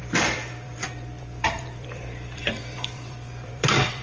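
Knocks and clicks of a cabinet popcorn machine being handled: one sharp knock about a third of a second in, a few light clicks, then another sharp knock near the end, over a steady low hum.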